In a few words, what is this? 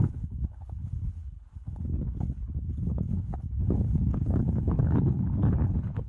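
wind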